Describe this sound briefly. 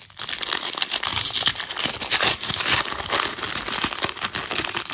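Foil wrapper of a baseball card pack being torn open and crinkled by hand.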